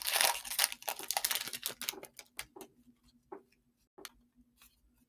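Foil wrapper of a Pokémon TCG booster pack crinkling as it is opened and crumpled, dense for about two seconds, then a few light taps and clicks as the cards are handled.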